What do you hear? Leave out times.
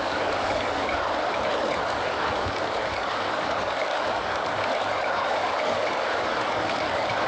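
H0-scale model freight train running on the layout track: a steady whirring, rolling noise from its motor and wheels.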